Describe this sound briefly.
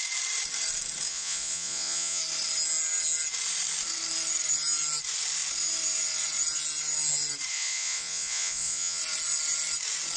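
Angle grinder with an abrasive disc grinding the steel edge of an axe head.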